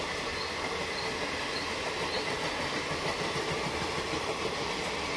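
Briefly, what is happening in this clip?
A long Indian Railways express train of passenger coaches passing close by, its wheels and coaches making a steady, loud rattle without a break.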